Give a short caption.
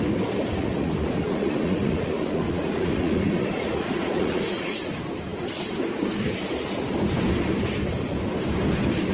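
Freight train of tank cars passing close by: a loud, steady rumble of steel wheels on rail, with repeated clicks as the wheels cross rail joints.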